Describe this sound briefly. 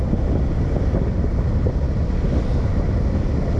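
Motorcycle engine running at a steady cruising note under wind rush.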